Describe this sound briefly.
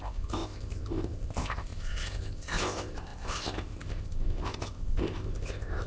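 Close-miked crunching of frozen flavoured ice being bitten and chewed: a dense, continuous run of cracks and crunches as the hard ice breaks between the teeth.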